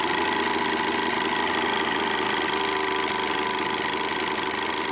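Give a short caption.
1984 Johnson 70 hp three-cylinder two-stroke outboard running, with a pretty substantial internal rattle that the owner calls a death rattle and guesses is piston skirt slap or a failing connecting-rod bearing.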